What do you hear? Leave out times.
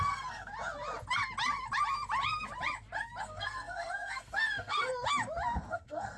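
A litter of three-to-four-week-old puppies whining together: many short, high calls that rise and fall in pitch, several puppies overlapping at once.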